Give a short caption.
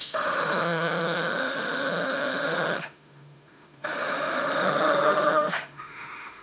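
Boston terrier growling over the rawhide chew in its mouth, in several long bouts with short pauses between them.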